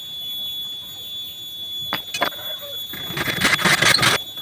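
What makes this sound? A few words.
hand saw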